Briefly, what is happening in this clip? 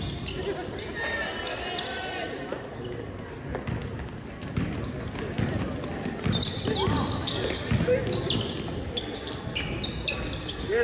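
Basketball bouncing on a hardwood gym floor during a game, with scattered voices of players and onlookers echoing in the gym.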